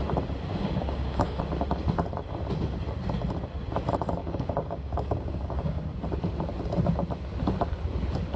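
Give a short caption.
Ride noise inside a moving diesel railcar: a steady low rumble from the engine and wheels on the rails, with frequent irregular sharp clicks and rattles.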